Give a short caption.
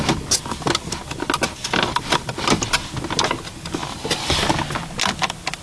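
Fingers poking, pressing and knocking on a 2004 Cadillac XLR's interior trim, giving many irregular clicks and taps of plastic and leather.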